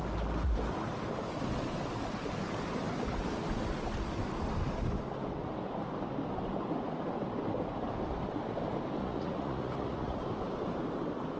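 Small rocky stream rushing over stones and a little waterfall: a steady water noise. Its hiss in the upper range drops away suddenly about four and a half seconds in.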